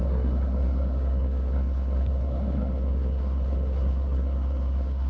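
Cummins ISM diesel engine of a 2000 Freightliner FLD 112 single-axle semi running steadily at highway cruising speed, heard inside the cab as a constant deep drone with road noise.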